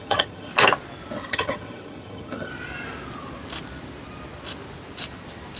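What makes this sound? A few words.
scissors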